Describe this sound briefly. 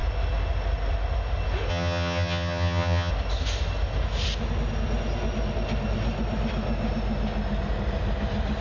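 Norfolk Southern diesel-electric freight locomotives running slowly past, their engines making a loud, steady low drone. A thin, high wheel squeal glides slowly down in pitch, and a few short, high-pitched bursts come from the wheels and cars.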